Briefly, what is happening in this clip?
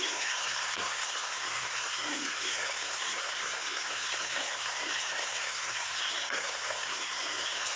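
Thick beef rendang sauce of coconut milk and spices bubbling in a wok: a steady sputtering hiss with small pops.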